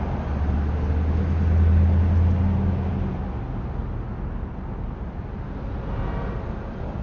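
City road traffic: steady road noise with a vehicle's low engine rumble that swells about one to two seconds in and then fades.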